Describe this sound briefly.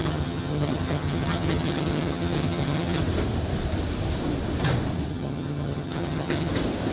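A long freight train of autorack cars rolling past at close range: a steady heavy rumble with the wheels clattering over the rail joints.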